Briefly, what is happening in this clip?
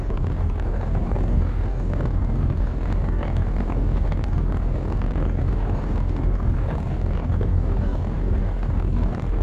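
York Affinity Series 3S 3.5-ton central air-conditioner condensing unit running steadily: the condenser fan's rush of air over a steady low hum. It is heard very close, with the camera resting on the fan grille.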